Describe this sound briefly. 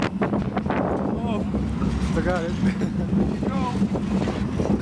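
Riders screaming and yelling on a steel roller coaster, the Demon, over the train's running rumble and rushing wind on the microphone.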